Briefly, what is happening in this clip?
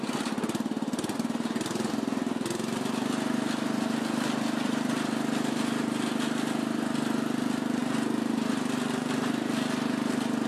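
Murray riding lawn mower's engine running steadily as the mower is driven.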